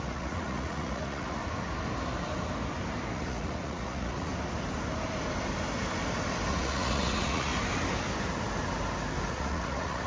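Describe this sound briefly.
City road traffic: cars and buses passing steadily.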